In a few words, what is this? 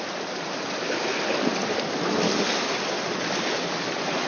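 waves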